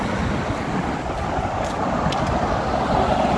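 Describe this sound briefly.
Downtown street traffic running steadily, with wind on the microphone.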